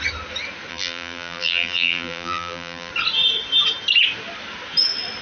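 A group of budgerigars chattering in their cage: irregular short chirps, a longer warble a little past the middle, and a brief high whistle near the end.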